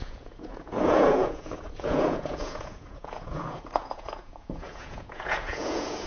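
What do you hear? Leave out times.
Zipper of a soft fabric riflescope travel case being pulled open in several noisy runs.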